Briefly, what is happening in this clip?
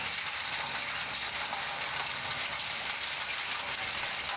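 Tractor engine running under load as it pulls a Kongskilde Stone Bear stone picker through stony soil, heard as a loud, steady rush of machine noise.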